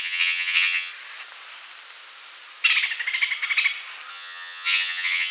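Squirrel chattering: three quick rattling bursts of high-pitched chirps, each a little over a second long and about two seconds apart, over a faint hiss.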